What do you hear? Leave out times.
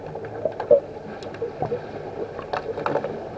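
Muffled underwater sound of a pool during an underwater hockey game: a steady wash with scattered sharp clicks and knocks from players, sticks and puck.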